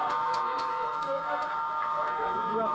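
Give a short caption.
Fans' sirens sounding to greet a goal, over crowd voices. A tone rises in pitch, breaks into a fast warble, rises again.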